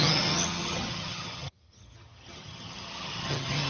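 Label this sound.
pickup truck engine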